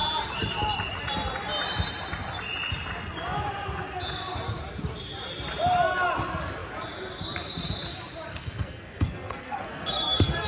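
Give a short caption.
Echoing sports-hall din of a volleyball game: overlapping shouts and voices of players and spectators, sharp thuds of volleyballs being hit and bouncing on the floor, and short high squeaks of sneakers on the hardwood court.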